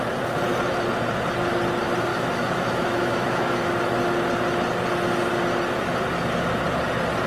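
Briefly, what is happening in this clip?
Ford F-750 bucket truck's engine running steadily with the PTO driving the boom hydraulics, a constant drone with a few held tones that shift in pitch now and then.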